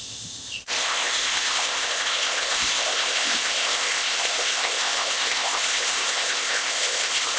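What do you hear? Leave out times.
Small backyard rock waterfall spilling over a stone ledge into a pond.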